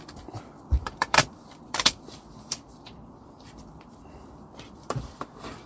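Secateurs cutting a dahlia tuber's old stem, with handling of the dry stalks: a run of sharp clicks and snaps from about one to two seconds in, another click shortly after, and a couple more near the end.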